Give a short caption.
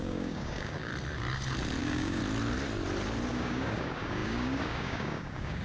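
Off-road motorcycle engine revving hard while being ridden, its pitch rising and falling again and again as the throttle is opened and closed.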